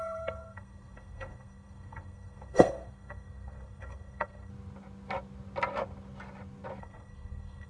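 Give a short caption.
Metal clinks and knocks of pliers against a rusty blade and the steel soaking tray.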